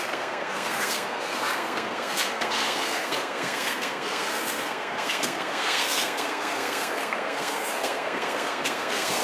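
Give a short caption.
A child's knees and feet sliding and brushing over tatami mats, with the rustle of a cotton keikogi, in knee-walking (shikko) with turns: a run of soft, irregular swishes.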